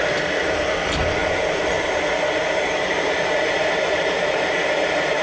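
Coleman 168K kerosene pressure lamp with an R55 generator burning at full pressure: a steady, fierce hiss from the vaporised kerosene at the burner. One light knock about a second in as the glass shade is set in place.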